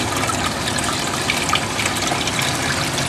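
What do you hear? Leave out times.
Water poured steadily from a plastic bucket through fine mesh strainers, splashing and trickling as live moina (water fleas) are sieved and rinsed. A faint low hum runs underneath.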